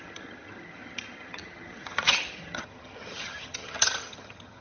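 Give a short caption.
Tool-handling noise on a tabletop: scattered light clicks and taps from a utility knife and two pairs of pliers.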